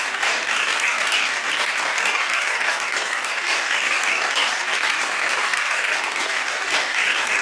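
Audience applauding: a dense, steady clapping that holds loud without letting up.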